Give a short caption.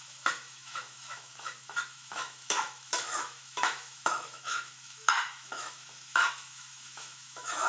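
Steel spatula scraping and tapping against a steel kadai as crumbled fish roe and egg fry is stirred, in irregular strokes over a faint sizzle.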